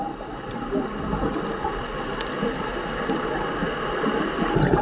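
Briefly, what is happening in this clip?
Muffled underwater ambience picked up by a camera in its housing: a steady hiss and rumble.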